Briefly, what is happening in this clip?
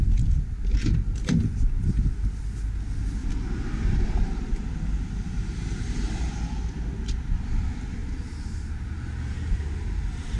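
Vauxhall Vivaro van's driver door being opened and the cab entered: light clicks.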